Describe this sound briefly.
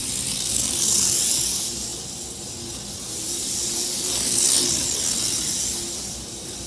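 Johnny Lightning Thunderjet 500 Batmobile HO slot car lapping the track.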